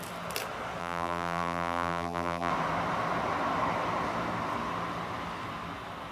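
A road vehicle passing by: a steady rushing hum that swells over a few seconds and fades away again. Two sharp clicks come near the start.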